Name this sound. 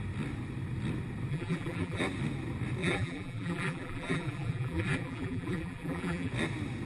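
quad engine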